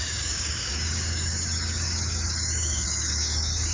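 Rust-Oleum Frosted Glass aerosol spray can spraying a coat onto a pane of glass in one continuous, steady hiss.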